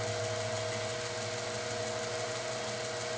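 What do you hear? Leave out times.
Milling machine running with an end mill cutting into a steel-coloured shotgun brake tube.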